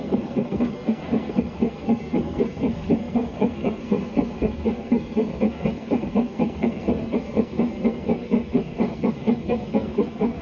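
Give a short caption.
Narrow-gauge steam locomotive 'Tom Rolt' working along the line: a steady hiss of steam.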